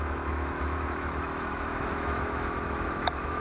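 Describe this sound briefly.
Go-kart engine running under the onboard camera, its pitch rising and falling with the throttle through the corners, over a steady wind rumble on the microphone.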